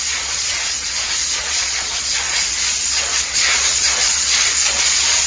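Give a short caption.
Compressed air hissing steadily from a powder-coating spray gun as powder is sprayed onto bus radiator shutters.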